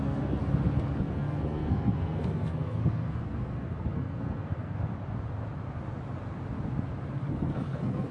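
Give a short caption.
Road traffic passing close by: cars and SUVs driving past with tyre noise.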